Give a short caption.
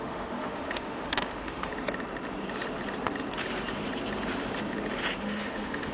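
Handling noise: a few sharp small clicks early on and a faint rustle of fabric being handled, over a steady background hiss.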